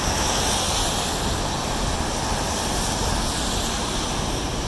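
Steady, even wash of distant ocean surf breaking on a sandy beach, with a light rush of wind.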